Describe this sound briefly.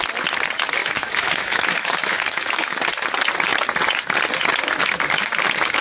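A large crowd applauding, with dense, steady clapping.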